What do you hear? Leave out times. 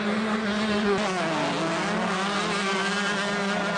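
Several 125cc two-stroke motocross bikes racing together, their engines revving up and down at different pitches as the riders work the throttle.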